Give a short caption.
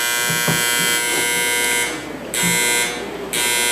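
An electric buzzer sounding.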